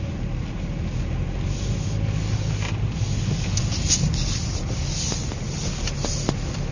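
Inside the cabin of a BMW X6 driving slowly off-road: a steady low engine and tyre hum, with the windscreen wipers swishing across the wet glass several times from about one and a half seconds in.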